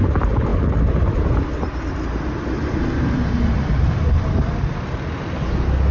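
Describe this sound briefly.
Wind buffeting the microphone from a moving car, over the low rumble of tyres and engine on the road.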